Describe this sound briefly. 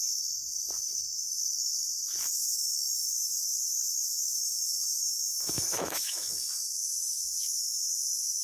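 A steady, high-pitched chorus of insects.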